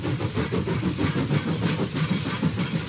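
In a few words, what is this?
train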